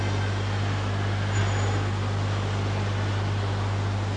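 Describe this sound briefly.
Steady low electrical hum and hiss from an old video recording, over the faint background noise of a large crowd seated in a hall.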